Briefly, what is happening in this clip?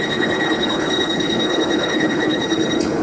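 Class 455 electric multiple unit pulling away, heard from inside the carriage over its steady running noise.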